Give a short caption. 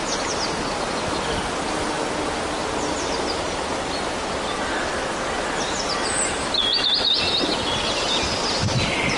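Outdoor spring ambience.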